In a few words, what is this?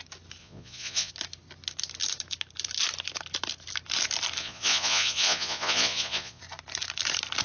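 foil wrapper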